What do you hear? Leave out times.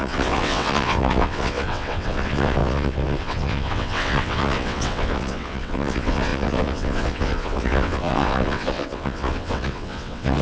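Wind buffeting the microphone over the rattle and knocking of an electric mountain bike riding fast down a rough trail, its tyres rolling over rock, roots and dirt.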